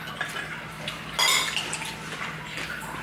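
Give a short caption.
Cutlery clinking against dishes and bowls: a few scattered sharp knocks.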